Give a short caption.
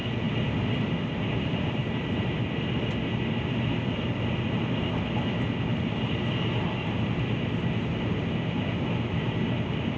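Steady cabin running noise of a Taiwan High Speed Rail 700T train at speed: a dense low rumble of wheels and air, with a thin steady high tone over it.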